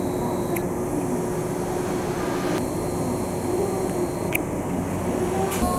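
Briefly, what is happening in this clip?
Tobu electric commuter train at a station platform, a steady rumble and hum of the train.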